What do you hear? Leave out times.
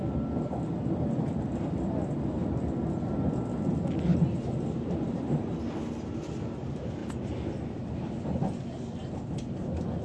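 London Underground S7 Stock train running on the Hammersmith & City line, heard from inside the carriage: a steady rumble of wheels, track and traction with occasional clicks. The noise fades gradually as the train slows on the approach to a station.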